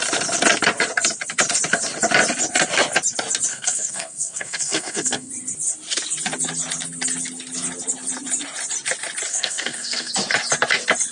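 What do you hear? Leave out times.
Hand screwdriver working screws out of a Yamaha Mio scooter's body panels.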